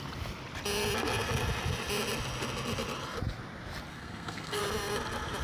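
Homemade platina-type electric fish shocker (PSS semi) buzzing with a steady high hum while its electrodes are in the water. The buzz is switched on for about two seconds, then again briefly near the end, with a few sharp clicks in between.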